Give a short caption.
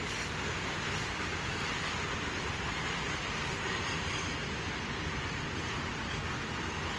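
Goods train's open-top steel box wagons rolling past: a steady noise of steel wheels on rail.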